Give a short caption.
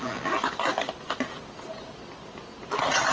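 Large glossy pages of a photo book being handled and turned.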